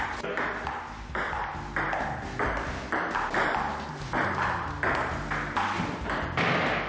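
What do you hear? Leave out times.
Table tennis rally.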